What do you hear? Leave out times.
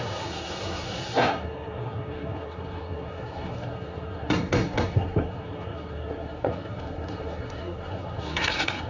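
A spatula clinks and scrapes against a frying pan in short clusters of sharp knocks, with quiet gaps between them, over a steady low background hum.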